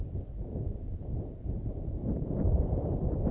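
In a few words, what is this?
wind noise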